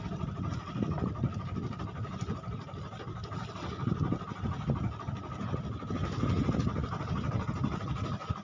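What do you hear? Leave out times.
Fishing boat's engine running steadily, a constant high hum over an uneven low rumble of wind and water.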